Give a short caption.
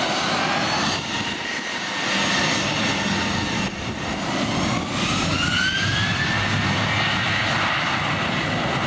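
Boeing 737-800's CFM56-7 jet engines running as the airliner taxis, a steady loud jet noise over a low rumble.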